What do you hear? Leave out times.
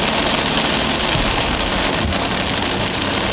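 Heavy rain on a Mazda RX-8's roof and windscreen and its tyres on the waterlogged road, heard from inside the cabin, a loud, steady rush. Under it the car's rotary engine hums at a steady pitch that fades in and out several times.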